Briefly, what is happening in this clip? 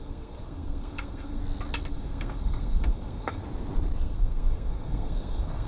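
Outdoor ambience dominated by wind rumbling on the microphone.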